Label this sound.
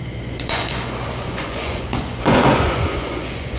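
spoon on bowl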